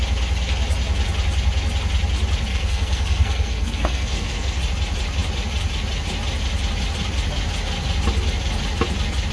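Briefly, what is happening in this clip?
MGB four-cylinder engine idling steadily, heard from inside the cabin, with a few sharp clicks at intervals over it.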